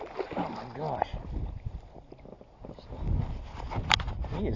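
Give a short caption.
Low wind rumble on the microphone and water around a small inflatable boat as a landing net is worked in the lake.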